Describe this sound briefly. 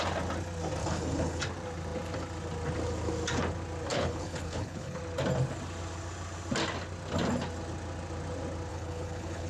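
JCB 3DX backhoe loader's diesel engine running steadily at idle, with a low hum and a mid-pitched tone that wavers briefly a few times.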